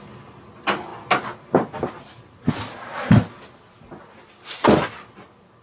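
About eight separate knocks and thumps over four seconds from a person moving about a small room, the loudest about four and a half seconds in.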